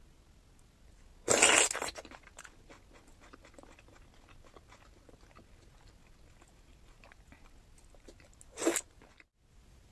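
Close-miked eating of a sauce-coated seafood boil: a loud bite about one and a half seconds in, followed by chewing with many small mouth clicks, and a second short loud bite or smack near the end.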